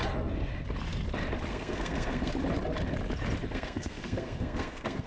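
Mountain bike rolling over a rocky trail covered in dry leaves: tyres crunching over leaves and stones, with a constant patter of knocks and rattles from the bike over the bumps.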